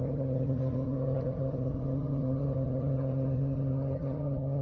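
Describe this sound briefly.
Yamaha XJ6's inline-four engine running steadily at a constant cruising speed, heard from the rider's seat with wind rushing over the microphone.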